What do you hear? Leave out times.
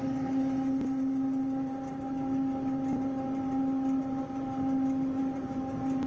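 Rhaetian Railway Ge 6/6 II electric locomotive under way, heard from inside its cab: a steady electric hum with several overtones over the constant running rumble of wheels on rail.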